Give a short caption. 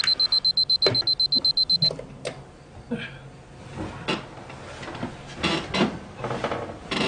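Alarm clock ringing in a rapid, high-pitched pulsing ring.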